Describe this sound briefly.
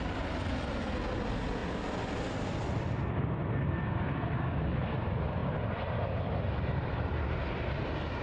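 Jet airliner engines running without a break.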